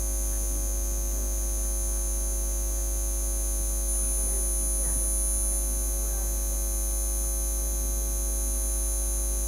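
Steady electrical mains hum with several constant tones, the hum of a public-address sound system left open between announcements.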